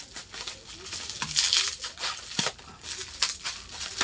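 Clear plastic bubble wrap crinkling and tearing as it is pulled open by hand, in irregular scratchy rustles that are loudest about one and a half seconds in.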